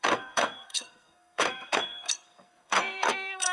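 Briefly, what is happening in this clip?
Hammers driving nails into wooden roof decking: sharp, ringing blows in quick runs of two or three.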